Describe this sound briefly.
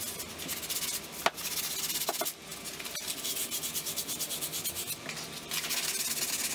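Scratchy rubbing as the steel head of an old ball-peen hammer is scoured by hand with an abrasive, in long strokes broken by short pauses.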